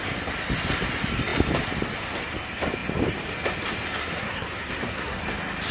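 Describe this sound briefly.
British Railways Mark 1 passenger coaches rolling slowly past, with a steady rumble and irregular clunks from the wheels passing over rail joints.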